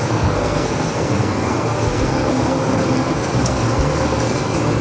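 Steady mechanical hum with a hiss, unbroken and even in level.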